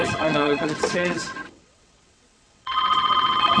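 Office telephones ringing over the chatter of people talking on the phone. The sound drops out to near silence for about a second before halfway, then comes back abruptly with a phone ringing and more talk.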